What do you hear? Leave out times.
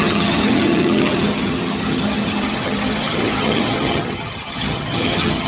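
Demolition-derby pickup trucks' engines revving hard as they push against each other.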